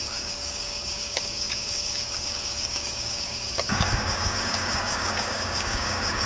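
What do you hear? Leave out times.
Cicadas chirring steadily in a high, fine-pulsed drone.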